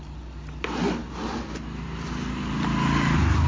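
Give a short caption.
A motor vehicle passing by.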